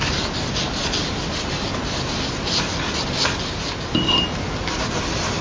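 Paintbrush stroking and scratching faintly on thick paper, working wet water-soluble wax pastel colour. There is a short, light high-pitched ping about four seconds in.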